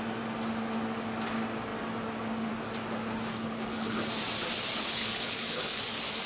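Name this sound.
electric train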